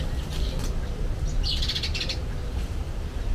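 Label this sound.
magpie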